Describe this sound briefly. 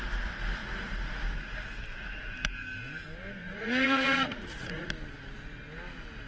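Ski-Doo snowmobile engine under racing throttle. It revs up and eases off, its pitch climbing and falling.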